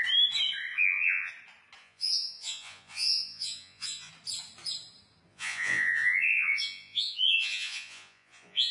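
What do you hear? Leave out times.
White-rumped shama (murai batu) singing: a long run of quick, varied whistled and chattering phrases mixed with sharp clicks, broken by a few short pauses.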